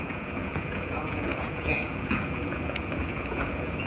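Montgomery escalator running: a steady mechanical hum with a thin high whine and a few sharp clicks from the moving steps.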